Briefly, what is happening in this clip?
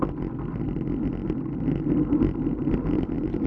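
Steady rush of wind and road rumble on the microphone of a camera riding through traffic, with scattered knocks and rattles.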